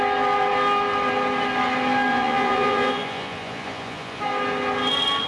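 Multi-tone air horn of a WDP 4 diesel locomotive at the head of a departing passenger train: a long blast that cuts off about three seconds in, then a shorter second blast a little over a second later.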